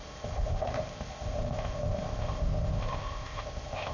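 Underwater: a motorised camera's drive starts about half a second in, a low rumble with a steady hum above it, and a sharp click just after.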